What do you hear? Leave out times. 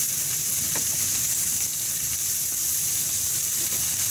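Fatty pork slices sizzling steadily in a frying pan, a constant high hiss as the fat renders out, with scattered small pops and crackles of spitting fat.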